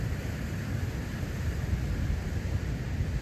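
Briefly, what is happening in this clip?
Big ocean surf breaking on a black lava-rock shoreline: a continuous deep wash of noise from the waves that keeps rising and falling in loudness as sets come in.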